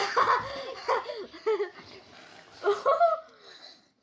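Two boys laughing and shrieking in short bursts, in three clusters: at the start, about a second in, and around three seconds in.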